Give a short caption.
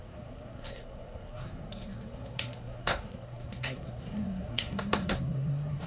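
Eggs being cracked against a stainless steel mixing bowl: a few sharp knocks and clicks, the first the loudest.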